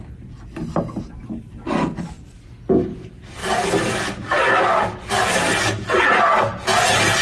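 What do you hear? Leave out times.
Hand plane set down and adjusted with a few clicks, one sharp.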